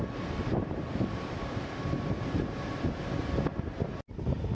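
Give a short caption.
Wind buffeting the microphone on the open deck of a moving cruise ferry, over a steady low rumble of the ship and water.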